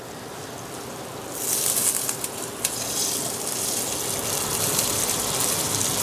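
Chicken stock poured into a hot saucepan of butter and sliced sunchokes, splashing and sizzling. The hiss grows louder about a second in as the pour gets going.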